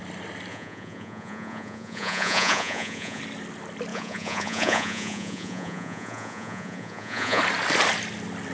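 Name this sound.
waves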